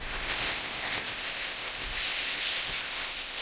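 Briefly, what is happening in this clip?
Steady high-pitched insect buzzing that swells and fades in waves, over the rustle of leaves and grass being brushed through.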